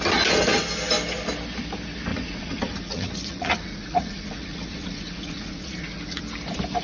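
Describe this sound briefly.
Kitchen tap running in a steady stream into a stainless steel pot of boiled eggs in a sink.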